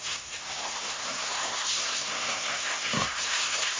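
Garden hose spray jetting water into a tipped-over wheelbarrow tray, washing dirt out: a steady hissing spray spattering off the tray. A brief low thud about three seconds in.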